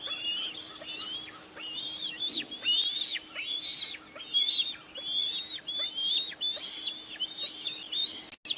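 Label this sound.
bald eagle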